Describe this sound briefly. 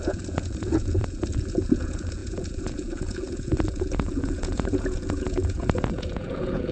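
Underwater sound recorded by a camera moving over a reef: a bubbling, rushing water wash with many small clicks and crackles.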